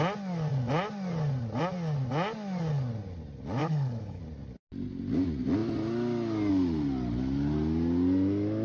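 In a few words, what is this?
motorcycle exhaust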